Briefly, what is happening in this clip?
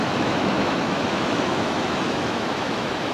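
Waterfall's water rushing and splashing steadily as one even roar of noise.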